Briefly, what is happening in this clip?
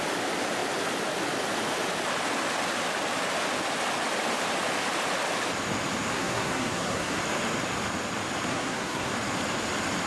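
Shallow rocky stream rushing and splashing over stones in small cascades, a steady loud wash of water.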